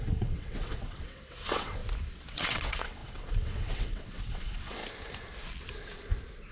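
Footsteps through leaf litter and woodland undergrowth, with a sharp crackle about two and a half seconds in.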